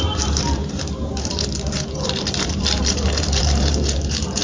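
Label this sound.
plastic bag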